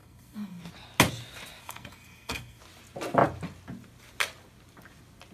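Several sharp knocks and thuds, the loudest about a second in, as people get up from a wooden table, shift their chairs and pick up their things.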